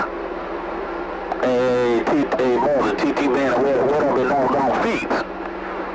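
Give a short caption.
A voice coming in over a CB radio's speaker, too garbled to make out, with a steady hum under it while the signal meter reads strong.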